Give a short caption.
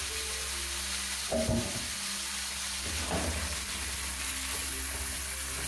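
Gravy frying with a steady sizzle in a cooking pot, being stirred, with the spoon clicking against the pot now and then.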